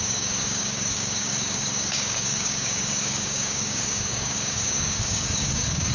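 Steady chorus of insects chirring, with two quick clicks a little under two and a half seconds in and a low rumble growing louder over the last two seconds.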